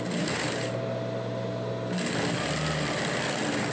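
Straight-stitch sewing machine with its motor humming, a short burst of stitching about half a second in, then stitching steadily from about two seconds in to the end.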